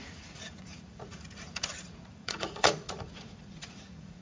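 A few light knocks and rustles as thin plywood model-kit sheets are handled and set down on a table, the sharpest knock a little under three seconds in.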